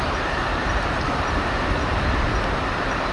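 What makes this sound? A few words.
ambient noise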